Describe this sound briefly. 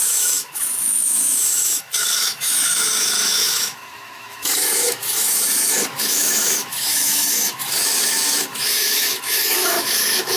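A gouge cutting a wooden cylinder spinning on a wood lathe, sending off a stream of shavings.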